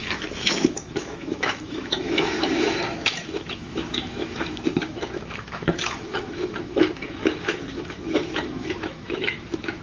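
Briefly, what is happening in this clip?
Close-miked biting, tearing and chewing of a tomahawk ribeye steak held by the bone: wet smacking and clicking mouth sounds.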